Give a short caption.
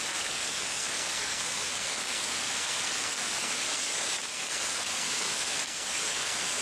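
Rain falling steadily in a thunderstorm: a constant, even hiss.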